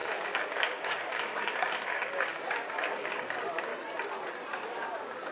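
Scattered hand clapping over indistinct chattering voices, the claps coming thick and uneven throughout.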